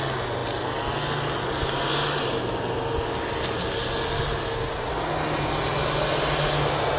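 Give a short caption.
Airbus A380's jet engines running at low taxi power.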